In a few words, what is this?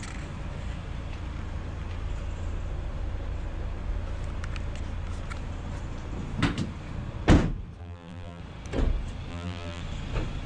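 van door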